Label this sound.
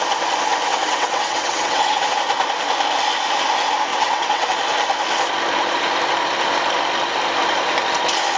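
hammer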